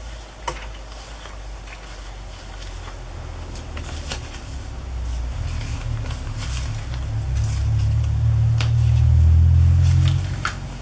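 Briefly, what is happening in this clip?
Small cardstock tags and labels being shuffled and sorted by hand in a plastic container: light rustling with scattered soft clicks.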